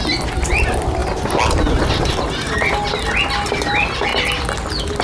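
A flock of Indian ringneck parakeets making many short, rising chirps while they feed, over a patter of small clicks from beaks pecking at seed on the feeding trays.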